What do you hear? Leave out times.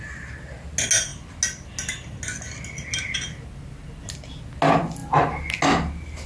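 A metal spoon stirring lemon juice in a glass tumbler, clinking against the glass in several short, irregular knocks.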